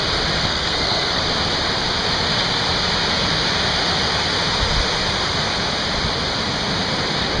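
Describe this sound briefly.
Rainwater runoff running in a shallow stream down a footpath and over puddles, a steady rushing of water with no let-up.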